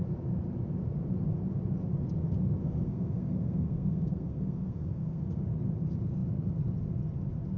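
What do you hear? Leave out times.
Steady low drone of a car heard from inside the cabin while driving on a paved road, engine and tyre noise together, with a few faint clicks now and then.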